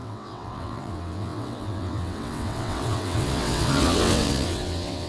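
A motor vehicle passing close by: engine and road noise swell to a peak about four seconds in, then fade away.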